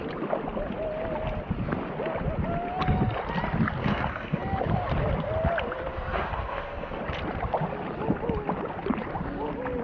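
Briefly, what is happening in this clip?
Snorkellers making wavering, hummed vocal calls at the sea surface to attract dusky dolphins, over water sloshing and splashing against the camera.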